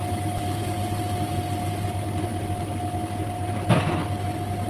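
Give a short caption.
Steady machine drone with a constant whine running under a kitchen scene.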